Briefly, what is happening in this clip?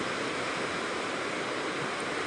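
Steady rushing roar of a large, powerful two-tiered waterfall.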